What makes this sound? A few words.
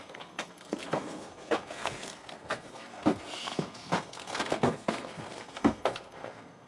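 hammer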